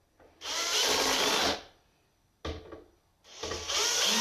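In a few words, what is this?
cordless drill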